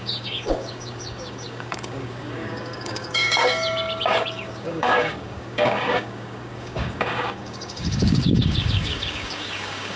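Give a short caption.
A small songbird singing fast, descending trills of high notes several times.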